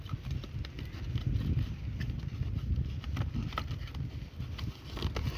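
A continuous low rumble with many small scattered clicks and rustles as a cardboard product box and plastic wrapping are handled.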